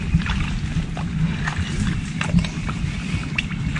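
Sloshing and squelching in mud and shallow water with many small scattered clicks, over a steady low rumble.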